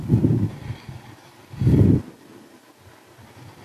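A thick terry towel being folded and pressed down onto a plastic folding table: two short, muffled bursts of cloth handling, the second about two seconds in.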